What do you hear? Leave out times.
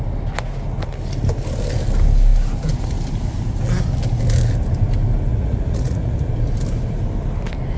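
A car driving slowly, heard from inside the cabin: a steady low engine and road rumble, with scattered small clicks and rattles from the interior.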